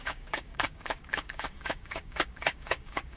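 A deck of tarot cards being shuffled by hand: a quick, even run of soft card flicks, about seven a second.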